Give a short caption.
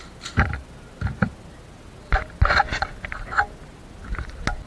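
Valk 3 Power M magnetic 3x3 speedcube being turned fast, a faint run of small layer-turn clicks.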